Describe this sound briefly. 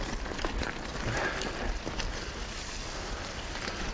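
Mountain bike riding down a dirt and gravel trail.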